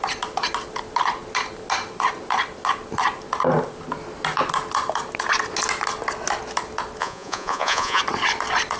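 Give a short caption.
A metal spoon stirring and beating a mayonnaise dressing in a small glass bowl, clicking against the glass.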